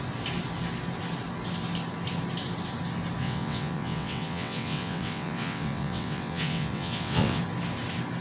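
Running water, steady, over a low background hum, with one short knock about seven seconds in.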